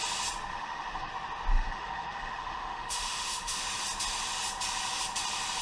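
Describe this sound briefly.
Gravity-feed spray gun hissing as compressed air at 28 psi atomises primer-sealer.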